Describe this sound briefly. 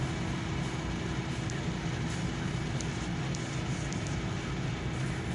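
A steady, muffled mechanical hum with a faint steady whine over it.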